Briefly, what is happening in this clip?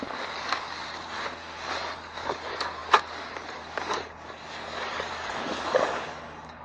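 Rummaging through trash bags in a dumpster: plastic rustling with scattered sharp knocks and clatters of objects being moved, over a steady low hum.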